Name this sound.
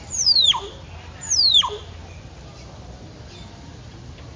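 myna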